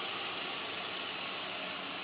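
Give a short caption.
Twin-screw extruder rice production line running under power: a steady mechanical whir with a constant high, thin whine over it.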